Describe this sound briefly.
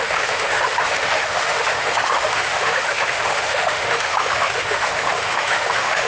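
Steady rushing, water-like noise, like a flowing stream, with a fine crackle throughout.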